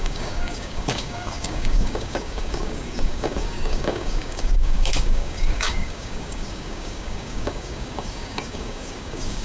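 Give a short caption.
Scattered sharp clicks and taps from small hand tools being handled during bench soldering work, with short high bird chirps in the background.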